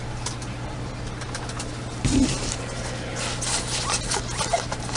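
Trading cards handled by gloved hands: a light knock about two seconds in, then soft scattered rustles and clicks of cards sliding and being shuffled, over a faint steady hum.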